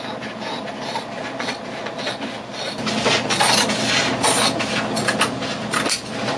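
Scissors cutting through canvas: a run of crisp snips with the rustle of the cloth, louder and busier from about halfway, and one sharp click near the end.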